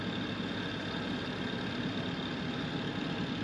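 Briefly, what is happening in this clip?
A boat's inboard engine idling steadily, holding the catamaran against the river current while the crew work on a stuck anchor.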